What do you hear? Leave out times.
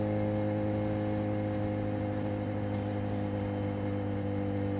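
Motorcycle engine and exhaust running steadily at cruising speed, heard from the rider's seat. The pitch holds fairly even with small rises and dips, over a light hiss of wind and road noise.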